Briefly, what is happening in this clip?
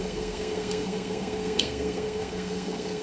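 Steady low electrical hum from a household appliance, with a few short clicks and smacks of someone eating with her hand.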